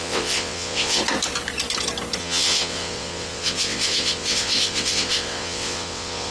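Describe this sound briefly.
Payphone being used to place a call: two runs of quick, sharp clicks from its coin slot and buttons, over a faint steady tone.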